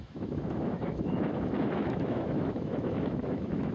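Wind buffeting the camcorder's microphone: a steady, loud low rumble.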